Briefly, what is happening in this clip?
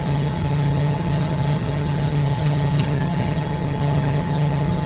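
Steady low hum with an even hiss and a faint constant tone: background room or electrical noise, with no other event standing out.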